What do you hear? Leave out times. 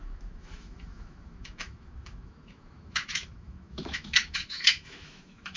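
Metal parts of a Sig P938 pistol clicking and scraping as it is stripped by hand, slide and guide rod being worked apart.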